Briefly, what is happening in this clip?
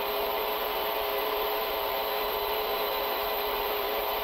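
Steady hiss with a faint electrical hum from an open broadcast audio line carrying no voice, growing slightly louder: the remote caller's audio has dropped out.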